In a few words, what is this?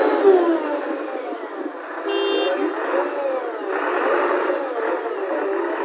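vehicle horn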